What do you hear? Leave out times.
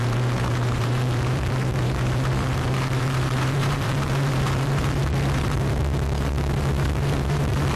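Motorcycle engine running at a steady cruising speed, a constant low drone, with wind rushing over the microphone.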